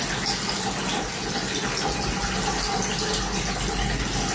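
A small brush scratching around inside the stainless steel body of a Kinu M47 hand coffee grinder, dislodging coffee grounds stuck to the inner wall. It is a faint, irregular scratching over a steady background hiss.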